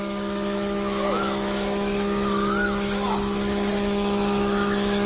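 A steady hum of a few held low tones, with faint rising and falling chirps over it; it cuts off abruptly near the end.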